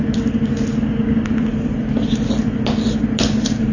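Scattered light clicks and taps from hands handling a plastic slime jar, with a pen set down on it, the loudest near the end, over a steady low hum.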